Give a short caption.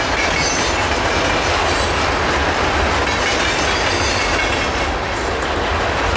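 Freight train's cars rolling past close by: a steady rumble of steel wheels on rail, with clacking and a thin high wheel squeal that comes and goes.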